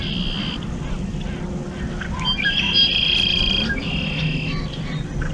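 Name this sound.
frog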